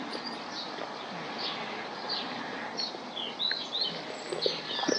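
Small birds chirping over a steady outdoor hiss: many short high chirps, with a quick run of them a little after the middle. A few soft knocks near the end.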